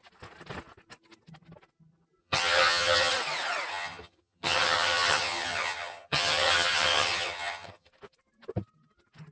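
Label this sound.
circular saw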